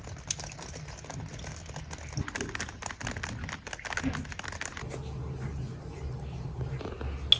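Light rain pattering on garden plants, a fast, irregular ticking of drops. It gives way to a low steady hum. Near the end a spoon clinks once against a small glass jar.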